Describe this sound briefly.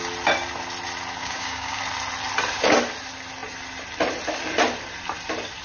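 Sauce with freshly added water sizzling in a nonstick saucepan as it is stirred with a spoon. A few sharp knocks of the spoon against the pan cut through.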